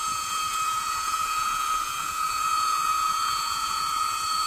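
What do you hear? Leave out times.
Steady high-pitched whine made of several held tones over a hiss, heard underwater, growing slightly louder.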